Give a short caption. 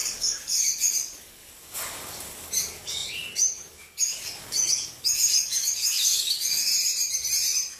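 A flock of caged parrots, lovebirds and finches calling all at once, a dense, high, unbroken chatter, with wings fluttering as birds fly about the cages.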